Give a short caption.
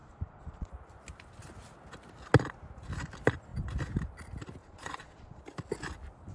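Hand digging tool scraping and knocking into red clay and rock while digging out quartz crystals: irregular scrapes and sharp knocks.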